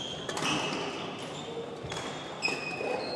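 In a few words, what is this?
badminton rally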